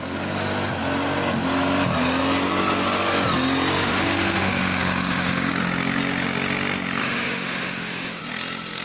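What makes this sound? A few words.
ATV engine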